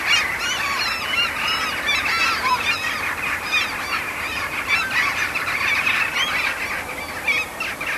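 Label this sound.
bird flock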